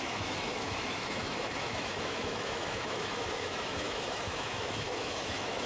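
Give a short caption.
JR Freight EF210 electric locomotive passing with a long train of container flat wagons.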